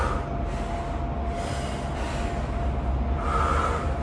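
A woman breathing hard from exercise: three heavy exhalations, about two seconds apart.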